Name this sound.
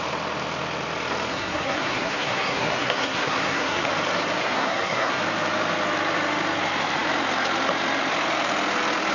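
backhoe loader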